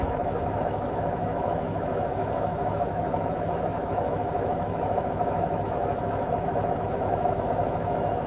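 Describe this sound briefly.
Front-loading washing machine on its spin cycle, running at a steady speed with a continuous whirring hum and a faint high whine.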